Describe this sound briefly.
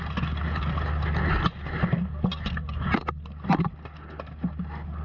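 Steel plate armour and gear rattling and scraping against a chest-mounted camera as the fighter moves, over a steady rumble.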